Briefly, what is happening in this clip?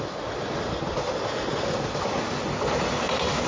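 A five-car JR Shikoku Shiokaze limited-express electric train approaching and passing close by, its wheels clacking rhythmically over the rail joints.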